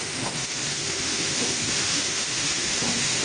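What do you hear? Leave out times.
Shredded cabbage and bell peppers sizzling in a frying pan with a steady, high hiss, rustling as they are tossed by hand.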